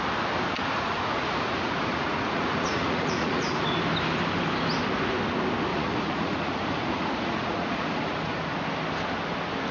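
Steady rushing noise of wind and choppy river water, with a few faint high chirps about two and a half to four and a half seconds in and a few sharp clicks near the end.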